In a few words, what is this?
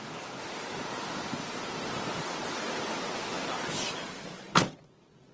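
wind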